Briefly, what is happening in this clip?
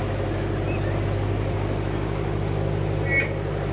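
Narrowboat engine running steadily while cruising, an even low throb.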